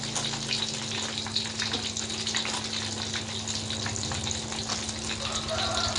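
Hot oil sizzling and crackling in a wok as filled lumpia-wrapper martabak parcels deep-fry, with a steady low hum underneath.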